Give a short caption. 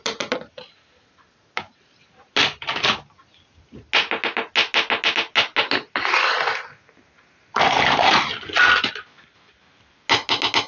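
Small plastic miniature toy kitchen pieces being handled.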